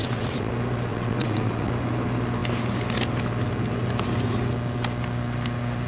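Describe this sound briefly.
Steady low hum that holds one pitch, with a higher hum above it, and faint scattered clicks and rustles.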